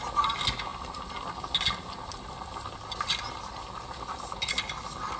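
Trickling, splashing water with scattered clicks and rattles.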